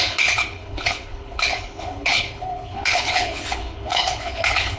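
Stainless steel clinking and tapping, about two sharp metal knocks a second, as ground masala paste is tapped and scraped out of a steel jar into a steel bowl of raw chicken.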